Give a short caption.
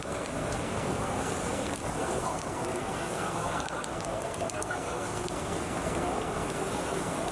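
Many voices talking and calling out in a street crowd, over a burning pile of wooden pallets crackling.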